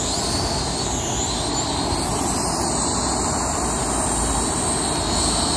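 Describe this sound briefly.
Quadcopter drone's motors and propellers whining steadily at a high pitch as it flies.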